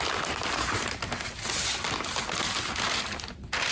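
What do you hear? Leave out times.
Brown kraft paper bags handled and folded by hand: irregular crinkling and rustling of paper.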